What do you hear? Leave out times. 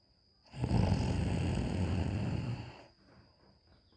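A woman snoring in her sleep.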